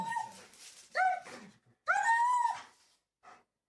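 Dog whining in excited greeting: three high-pitched cries, the third the longest.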